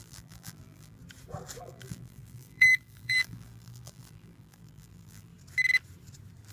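Handheld metal-detecting pinpointer giving about five short, high beeps as it is probed through a dug plug of soil, a pair about 2.5 s in, one about 5.5 s in and two more near the end: the signal of a coin in the dirt. Light scratching of soil and grass comes with it.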